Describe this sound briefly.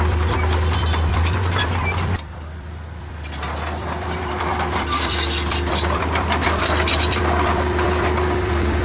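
Bulldozer's diesel engine running, with clinking and rattling and a whine that wavers in pitch.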